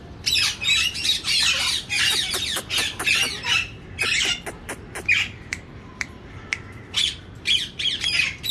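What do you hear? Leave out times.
African grey parrots squawking almost nonstop, a rapid string of harsh screeching calls with only brief lulls.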